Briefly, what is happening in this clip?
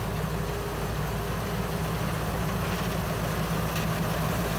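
Rice combine harvester's engine running steadily while the machine cuts and threshes standing rice.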